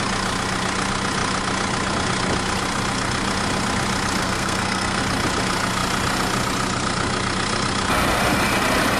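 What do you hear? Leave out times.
Farm tractor's diesel engine running steadily.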